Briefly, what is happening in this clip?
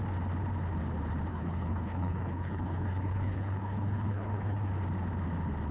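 Quarter midget's single-cylinder Briggs & Stratton Animal four-stroke engine running at race speed, heard on board. It runs loud and steady.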